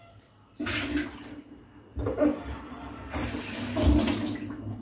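Kitchen tap running into the sink in three spells of one to two seconds each, turned on and off, with water splashing as a small bowl is rinsed.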